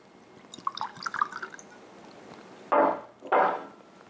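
Liquid poured from a bottle into a goblet in a short, faint trickle lasting about a second. Near the end come two short vocal sounds from a man, half a second apart, louder than the pour.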